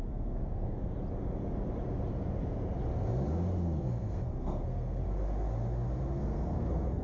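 Car driving through city streets: steady low road and wind rumble. About two and a half to three and a half seconds in, an engine tone rises and then falls.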